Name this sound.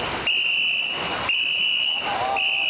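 whistle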